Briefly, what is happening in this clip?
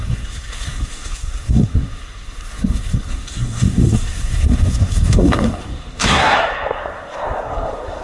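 Footsteps moving through brush and dry leaves.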